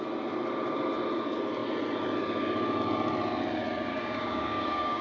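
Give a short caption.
Model Class 66 locomotive's DCC sound decoder playing a diesel engine running, through an EM2 speaker, as the locomotive moves. A steady whine is heard, and engine notes drift slowly in pitch.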